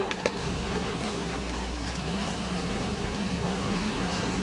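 Hummer H2's V8 engine running steadily at low revs as the truck crawls up a sandstone ledge, with a few knocks in the first half second.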